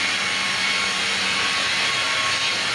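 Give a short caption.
Sawmill machinery with a belt cross conveyor running: a steady, loud hissing whir over a low hum. A few short knocks of wood are heard along the way.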